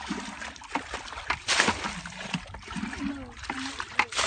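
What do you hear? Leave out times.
Shallow muddy water being bailed with a plastic bucket.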